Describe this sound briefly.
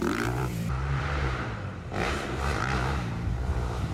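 Motocross dirt bike engine. Its note falls as the throttle is eased.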